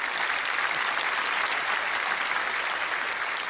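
Crowd applauding steadily, a dense clatter of many hands clapping.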